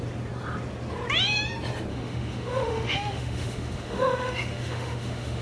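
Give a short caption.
Domestic cats meowing and yowling.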